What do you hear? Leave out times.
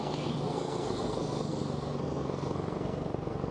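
Onboard sound of a petrol go-kart engine running hard around the track, its pitch rising and falling as it accelerates out of corners and backs off into them. Brief high-pitched tyre squeals come several times.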